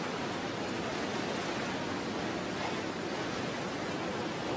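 A river in flood rushing past in a steady, loud, even wash of water noise, with no breaks or surges.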